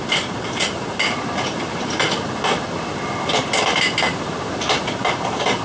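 Small hard makeup items (brushes, jars and compacts) clicking and clattering against each other and the tabletop as they are rummaged through in search of a makeup brush. The clicks come irregularly, several a second, and bunch together about halfway through.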